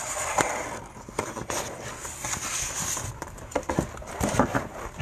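Pages of a picture book being turned and handled: paper rustling with scattered soft taps and clicks.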